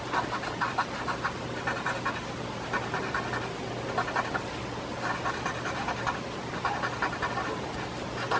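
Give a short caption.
Paper blending stump rubbing graphite shading into a paper tile.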